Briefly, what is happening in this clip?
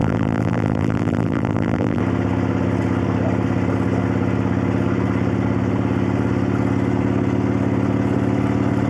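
1965 Harley-Davidson XLCH Sportster's 900 Ironhead V-twin running.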